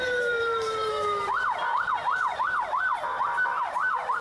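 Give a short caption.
Vehicle siren.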